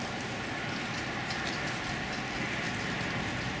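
Steady, even outdoor background noise with no distinct events, like a hiss of distant ambience. A man's voice begins at the very end.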